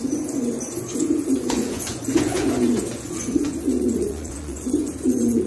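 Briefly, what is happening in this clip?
A loft full of domestic pigeons cooing, several birds' low coos overlapping one after another.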